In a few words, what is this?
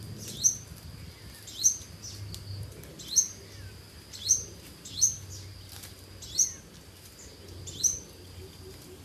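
bird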